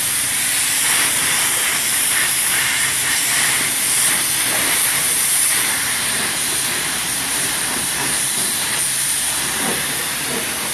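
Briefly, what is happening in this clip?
Compressed-air paint spray gun hissing as it lays white paint on a car body.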